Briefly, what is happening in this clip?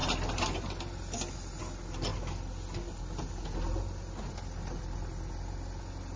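JCB backhoe loader's diesel engine running steadily with a mechanical rattle.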